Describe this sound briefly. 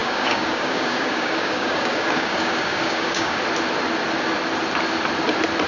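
Light clicks and knocks as the plastic engine cover is fitted back over the engine.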